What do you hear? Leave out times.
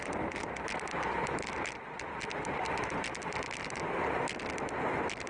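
Riding noise picked up by a camera on a racing bicycle at speed: a steady rush of air and road with constant crackling and rattling.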